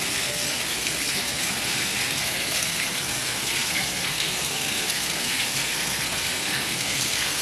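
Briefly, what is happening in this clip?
Heavy rain falling steadily on a concrete yard and walls: a dense, even hiss of many drops.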